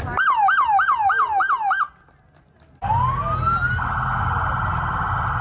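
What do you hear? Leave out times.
Emergency-vehicle siren.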